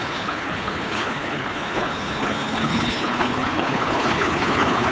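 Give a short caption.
Tram, a double-ended rail-grinding service car, passing with its traction motors giving a slowly rising whine as it pulls away over city traffic noise.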